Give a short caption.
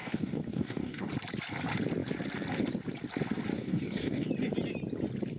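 Shallow muddy water sloshing and splashing steadily as hands churn and grope through it for fish.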